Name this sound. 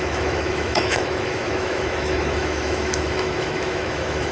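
wooden case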